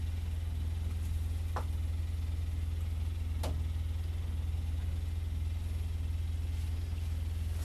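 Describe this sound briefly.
Steady low hum, with a few faint isolated clicks as a small ice-fishing rod and spinning reel are handled over the hole.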